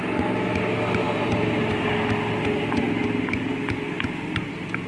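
Stone pestle knocking in a small stone mortar while crushing, a scatter of sharp irregular knocks, over a steady hum from an unseen motor.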